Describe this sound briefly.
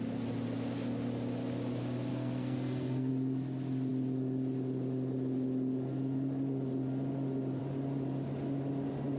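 Mercury FourStroke Pro XS outboard on a bass boat running across open water, with wind and water rushing.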